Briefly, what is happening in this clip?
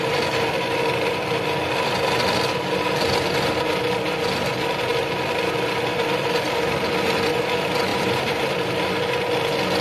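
Electric drill running steadily with a small bit boring a hole into a teak wood stock, the motor humming under the rasp of the bit cutting wood.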